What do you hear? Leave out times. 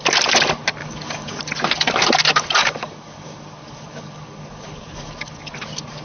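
Kitchen handling noise as shredded mozzarella is pressed into a pork loin in a stainless steel roasting tray.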